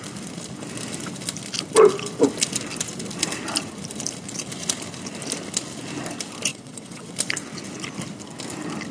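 Burning evergreen Christmas greens crackling, with many small sharp pops and snaps and one louder snap about one and a half seconds in.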